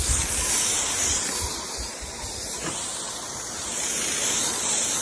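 Chapin hose-end sprayer on a garden hose spraying water onto grass: a steady hiss of spray, with a few low bumps near the start.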